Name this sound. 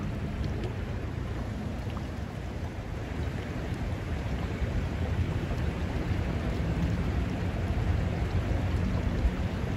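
stream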